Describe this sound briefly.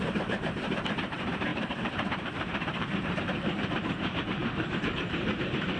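USATC S160 2-8-0 steam locomotives working hard in multiple, their exhausts giving a rapid, overlapping chuff.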